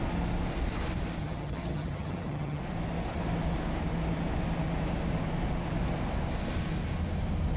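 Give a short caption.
Scania L94UB single-deck bus heard from inside the saloon while under way: the rear-mounted diesel engine and drivetrain give a steady low drone, mixed with road and tyre noise.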